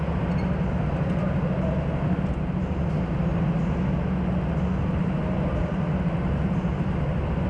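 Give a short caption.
Go-kart engine running steadily at close range: a loud, even low drone with a noisy haze above it and no clear revving.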